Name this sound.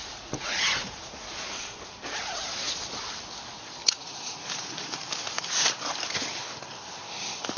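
gear handling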